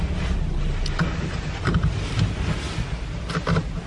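Steady low rumble of a car heard from inside its cabin, with a few short sharp clicks.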